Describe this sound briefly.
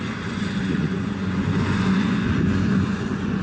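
Kubota DC-70 Plus rice combine harvester running steadily as it harvests.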